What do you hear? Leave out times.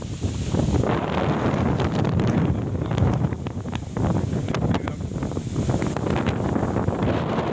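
Loud wind buffeting a phone's microphone: a rough rushing rumble that swells and fades in gusts.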